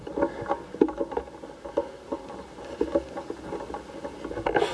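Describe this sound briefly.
Hurried footsteps with clothing and gear rustling, and the shoulder-mounted camera rig knocking and rubbing: a busy run of irregular clicks and knocks.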